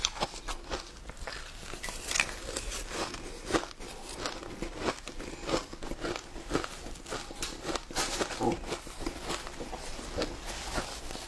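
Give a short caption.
Close-up crunching and chewing of shaved ice, a dense, uneven run of crisp crunches, with the spoon scooping through the ice in the bowl.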